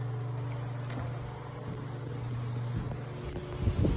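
Air-conditioner condensing unit running close by: a steady low compressor hum with fan noise.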